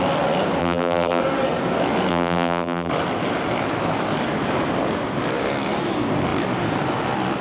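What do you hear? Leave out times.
Several supercross motorcycles racing on a dirt track inside a large arena, their engines revving up and down over and over, each rise in pitch following the next.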